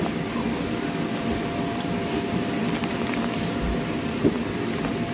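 A steady machine hum with a constant mid-pitched tone, and one short knock about four and a half seconds in.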